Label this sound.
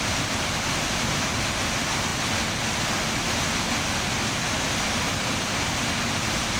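waterfall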